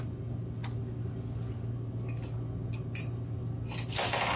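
A steady low hum under a few faint ticks, then a short, loud rustle about four seconds in.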